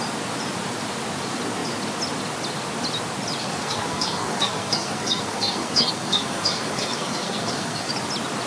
An Sanctoir, Bawnaknockane, Ballydehob, Co. Cork, Ireland - Soundwalk at An Sanctóir on World Listening Day 2021
To celebrate World Listening Day, an annual event since 2010, a soundwalk was organized in the secluded nature reserve at An Sanctóir in the heart of West Cork. Seven participants took their ears for a walk and enjoyed a beautiful afternoon.